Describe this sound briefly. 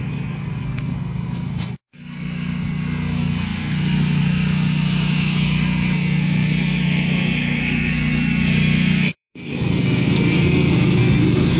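Loud lawnmower engines from garden landscaping work, running steadily.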